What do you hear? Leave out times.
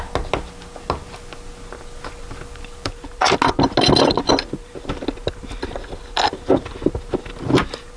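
Soaked hickory strips and steel C-clamps being handled on a wooden workbench.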